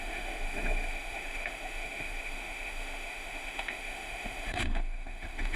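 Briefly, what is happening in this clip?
Underwater sound picked up by a camera in its housing: a muffled rush of water with scattered sharp clicks and knocks.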